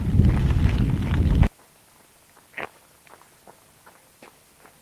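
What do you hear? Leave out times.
Wind buffeting the microphone.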